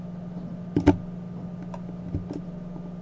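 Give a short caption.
A few sharp clicks from a computer keyboard and mouse.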